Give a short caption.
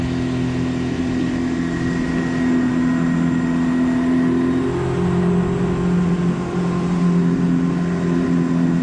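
Jet boat engine running steadily while the boat is under way, over a rushing haze of water noise.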